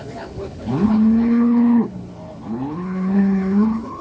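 Cattle mooing: two long, level calls, the first about a second in and the second shortly after it ends, lasting until near the end.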